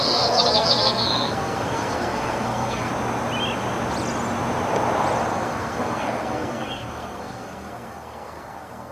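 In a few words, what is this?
bird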